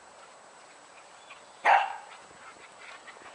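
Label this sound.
dog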